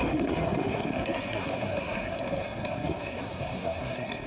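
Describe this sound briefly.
Underwater sound of scuba breathing.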